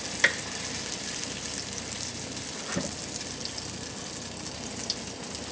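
Bofrot dough balls deep-frying in a saucepan of hot oil: a steady sizzle with fine crackling, while more dough is dropped in by hand. A sharp click comes about half a second in.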